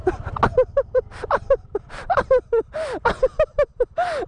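Several people laughing in quick breathy bursts over a motorbike engine running low underneath.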